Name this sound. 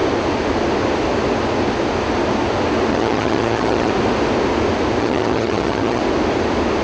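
dam spillway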